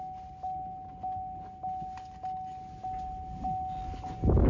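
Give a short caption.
Car's door-open warning chime.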